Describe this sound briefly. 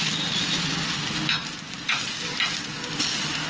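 Metal spatula chopping an uttapam on a hot flat griddle: a series of sharp metallic clacks.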